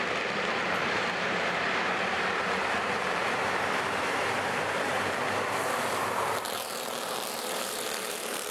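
A pack of Bandolero race cars lapping the oval, their small engines making a dense, steady drone that eases off about six and a half seconds in.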